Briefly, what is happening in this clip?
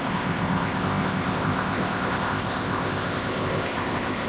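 MSZ EE-800-01 heavy-duty lathe running with its spindle and chuck turning, a steady mechanical hum from the headstock drive with faint constant tones in it.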